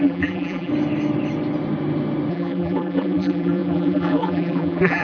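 Steady low hum, with faint voices in the background and a brief wavering, voice-like cry near the end.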